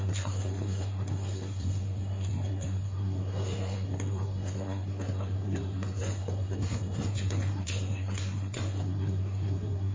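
Close-up eating sounds: chewing and wet mouth clicks, with fingers squishing and mixing rice on a steel plate, over a steady low hum. A few sharper clicks come about 7.5 and 8.5 seconds in.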